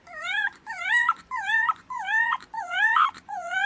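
A fluffy white puppy giving a run of short, high whining howls, about two a second, each dipping and then rising in pitch.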